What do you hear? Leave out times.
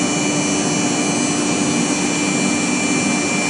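Hydraulic power pack of a vertical cardboard baler running steadily with a held whine during the bale-ejection cycle.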